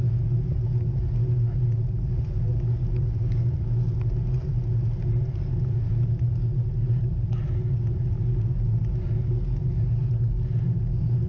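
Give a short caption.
Steady low rumble of wind buffeting the microphone of a camera carried on a road bike at speed, mixed with road noise from the group of bicycles.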